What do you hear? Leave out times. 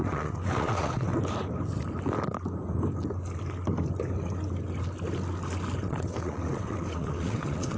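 Strong wind buffeting the microphone over choppy water, with paddle strokes splashing and waves slapping against an inflatable kayak.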